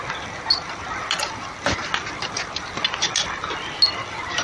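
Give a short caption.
Irregular sharp clicks and taps of small steel screws and an Allen key against the drill's housing and a hard tabletop, as the housing screws are turned out and set down one by one.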